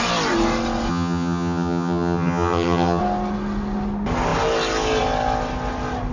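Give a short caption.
Ferrari 458 Italia's naturally aspirated V8 heard from inside the cabin while driving, over road noise: a steady engine drone that shifts in pitch a couple of times.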